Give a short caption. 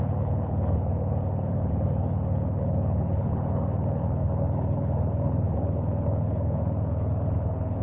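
Harley-Davidson Sport Glide's Milwaukee-Eight 107 V-twin running under way at a steady cruise.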